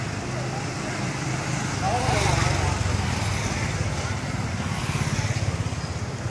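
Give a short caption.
Street traffic of small motorcycles and scooters passing one after another, their engines swelling and fading as each goes by, with people talking in the background.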